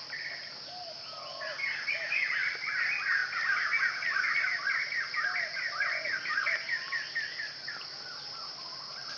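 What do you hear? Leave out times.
Outdoor nature ambience: birds chirping in long runs of fast, repeated notes with short pauses, over a steady high-pitched insect drone.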